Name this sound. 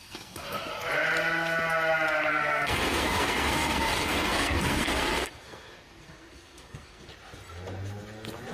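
livestock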